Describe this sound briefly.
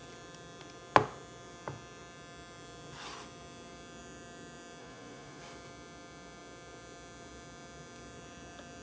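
Homemade SG3525 inverter's rewound microwave-oven transformer humming faintly and steadily with a buzzy tone while running with no load. A few sharp knocks and clicks from handling plugs and cables.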